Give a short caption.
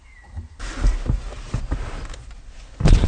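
Hands adjusting a car's exterior side mirror by hand: a few light clicks.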